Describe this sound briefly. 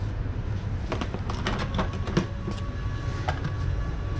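A steady low machine rumble with a faint whine, broken by scattered clicks and knocks.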